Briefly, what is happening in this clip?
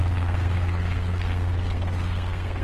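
Helicopter flying with a steady low rotor beat.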